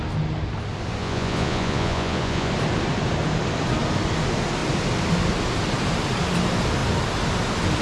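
A large waterfall heard close up: a steady, dense rush of falling water that swells about half a second in.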